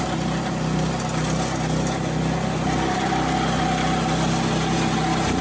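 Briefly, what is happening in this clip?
Small Harbor Freight gas engine running under heavy load, belted to a V8 Cummins diesel to turn it over.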